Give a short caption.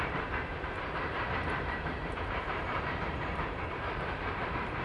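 Freight cars of two passing trains, empty coal hoppers and autoracks, rolling by: a steady rumble and clatter of steel wheels on rail.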